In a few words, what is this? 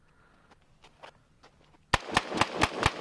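rifle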